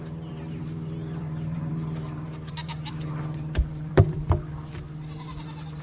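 A heavy old wooden post thrown down, landing with three knocks about halfway through, while goats bleat. A steady low hum runs underneath and stops near the end.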